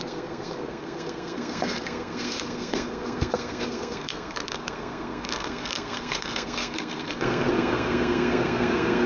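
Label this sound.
coffee grinder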